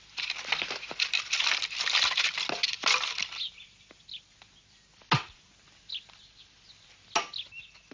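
Axe chopping wood on a log. A dense run of cracking and clattering fills the first three seconds or so, then two single sharp axe strikes land about two seconds apart.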